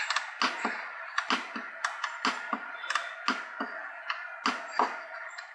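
Push switch under the jog wheel of a Husqvarna 435X Automower pressed and released by finger, giving about a dozen sharp clicks, several in quick pairs as it latches at the bottom and pops back up. The switch is faulty: in certain positions it sticks down instead of returning, and it needs replacing.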